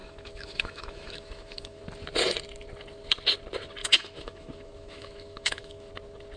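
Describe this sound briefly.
Close-up eating sounds of a person eating saucy bullfrog meat: wet chewing, biting, sucking and lip smacks, with sharp mouth clicks and a few louder sucking slurps. A steady faint hum sits under it.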